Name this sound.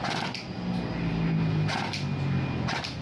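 airsoft gun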